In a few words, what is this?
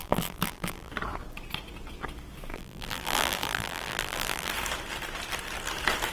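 plastic bag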